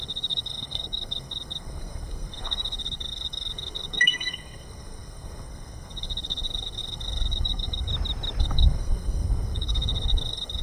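Night insects trilling: a fast pulsed high trill in bouts of a few seconds, over a steady thin high whine. Two short, sharp chirps stand out, about four seconds in and near the end, and a low rumble rises in the second half.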